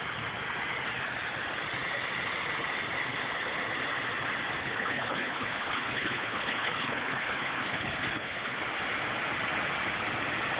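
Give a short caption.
Vehicles driving slowly through a flooded street: a steady rushing wash of water mixed with engine noise.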